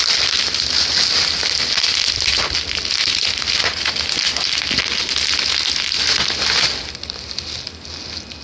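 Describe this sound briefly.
Plastic bubble wrap crinkling as it is handled and cut open with scissors, with scattered sharp clicks.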